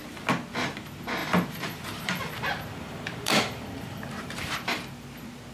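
An Asus laptop's battery pack is being fitted back into its bay, with a string of light plastic clicks and knocks. One sharp click about three seconds in is the loudest, as the battery snaps into place.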